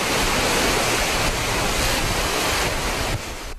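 Whitewater river rapids rushing, a steady, loud wash of turbulent water that cuts off abruptly just before the end.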